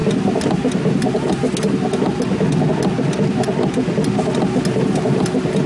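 Car engine idling, a steady low hum heard from inside the cabin, with irregular sharp ticks of heavy rain striking the roof and windscreen.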